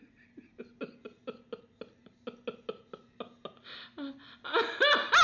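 A man chugging sparkling water in quick gulps, about three a second, then a loud voiced burp-like groan and a sharp heavy thump as his head hits a garage door, near the end.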